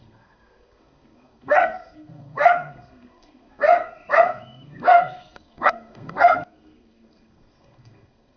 alto, via roma, dog, radio and bell
in a small street of the village, a dog endlessly barking, parallel a radio sport show, a human snoaring and the hour bell of the village. finally the female owner of the dog appears
soundmap international: social ambiences/ listen to the people in & outdoor topographic field recordings